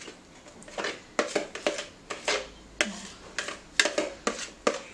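A kitchen utensil knocking and scraping against a bowl while thick mousse is spooned out into a glass serving bowl: a run of irregular sharp clinks, roughly two or three a second.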